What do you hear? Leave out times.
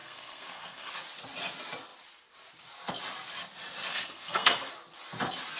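Hand plane taking fine shavings off the edge of a maple board in repeated strokes, a scraping hiss on each pass, cleaning off table-saw burn marks.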